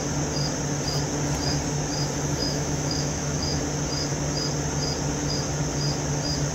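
A cricket chirping steadily, a faint high trill that pulses about twice a second, over the low steady hum of a fan.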